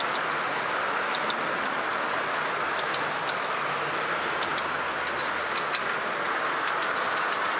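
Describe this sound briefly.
O-gauge model trains rolling along the layout, their wheels ticking irregularly over the rail joints above a steady, noisy background.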